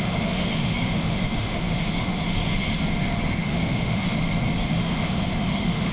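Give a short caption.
F-16 jet engine running at taxi idle: a steady high whine over a low rumble.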